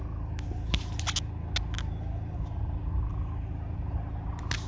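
Steady low rumble with a faint hum in it, like distant traffic, broken by a handful of short, sharp high sounds in the first two seconds and once more near the end.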